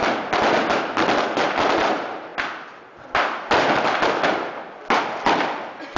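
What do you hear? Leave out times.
Firecrackers going off in a continuous barrage.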